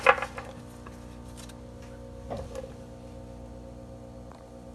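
Tarot cards being shuffled by hand: soft scattered card clicks and flicks, the loudest about a third of a second in, over a steady faint hum.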